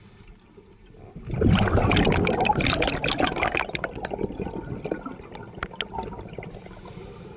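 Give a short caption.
Scuba diver's regulator exhaust underwater.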